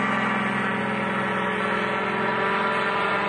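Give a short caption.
Motorboat engine running at high speed across the river, a continuous loud drone whose pitch drifts slowly down and back up.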